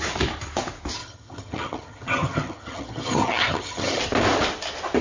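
Lagotto Romagnolo puppy romping wildly, making uneven scrambling and dog noises, with a sharp knock about four seconds in that is the loudest sound.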